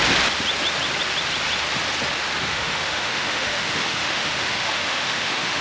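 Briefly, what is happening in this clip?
Steady hissing rush of hot-spring water running over travertine terraces.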